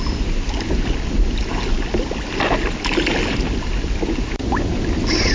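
Light clicks and knocks of fishing tackle being handled aboard a plastic fishing kayak, over a steady low rumble of wind and water.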